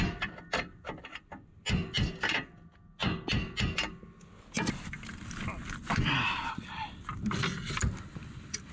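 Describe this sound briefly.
Hammer driving a tapered steel roll pin into a Western Wide Out plow mount latch.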